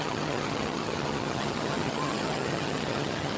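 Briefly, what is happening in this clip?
Small sea waves breaking and washing up a sandy shore, a steady rush of surf.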